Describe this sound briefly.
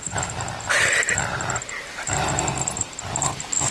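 Cocker spaniel growling in play while tugging on a rope pull toy, in several short bouts.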